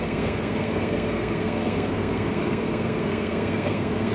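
A steady mechanical hum with several held tones, even in level throughout.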